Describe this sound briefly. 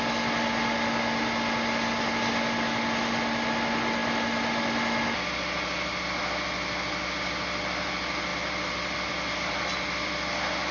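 Fire truck engines running steadily, a constant hum with a held tone.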